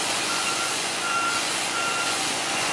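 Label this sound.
backup alarm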